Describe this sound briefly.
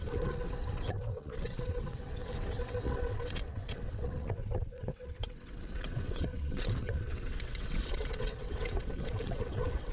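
Mountain bike riding down a dirt singletrack: wind rushing over the chest-mounted camera, tyres rolling over dirt and the bike clattering over bumps, with a humming tone that comes and goes.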